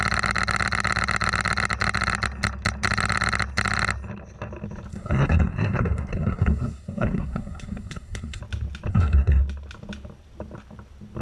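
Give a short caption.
Dry brush, twigs and leaves scraping and rustling against the barrel-mounted camera and marker as the player pushes through scrub, with footsteps on dry dirt and leaf litter.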